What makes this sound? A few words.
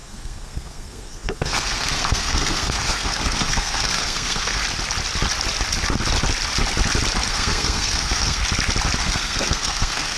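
running water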